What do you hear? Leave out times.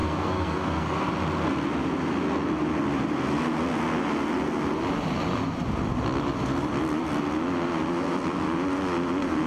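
Onboard sound of a Suzuki RM-Z450 four-stroke motocross bike at full race pace, its engine revving up and dropping back through gear changes, with other race bikes close by.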